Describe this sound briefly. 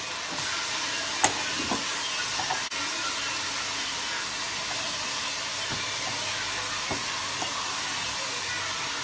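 Steady hiss of vegetables sautéing in olive oil in a pot.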